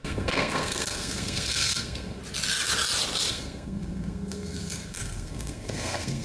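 Scissors cutting and trimming the glued-on black covering of a long sword part, with a run of short snips and rustling scrapes as the piece is handled.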